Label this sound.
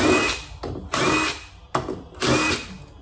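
power tool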